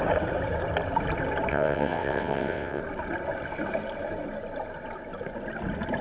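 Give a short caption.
Scuba breathing heard underwater.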